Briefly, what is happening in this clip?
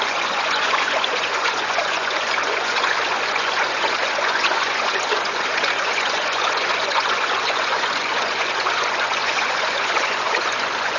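Stream water running over rocks, a steady, even rush of noise.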